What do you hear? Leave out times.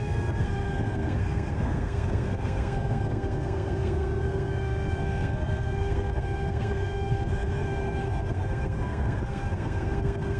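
FPV quadcopter's brushless motors and propellers whining in flight, heard from the onboard camera, over a low wind rumble on the microphone. The whine holds a fairly steady pitch with small shifts up and down.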